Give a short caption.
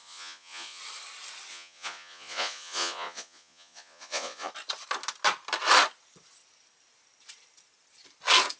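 Packaging being handled on a table.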